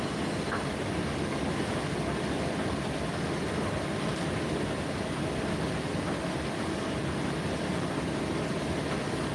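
Indesit IDC8T3 8 kg condenser tumble dryer running mid-cycle: a steady, even machine noise from the motor, fan and turning drum.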